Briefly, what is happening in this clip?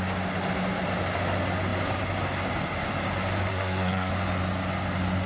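Kubota DC70 combine harvester's diesel engine running steadily at a constant pitch as it cuts and threshes rice, with a steady mechanical noise over the engine hum.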